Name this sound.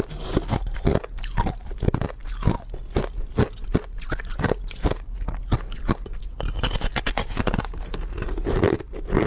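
ice chewing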